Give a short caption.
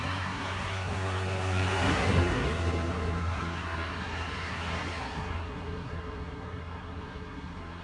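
Road vehicles passing by.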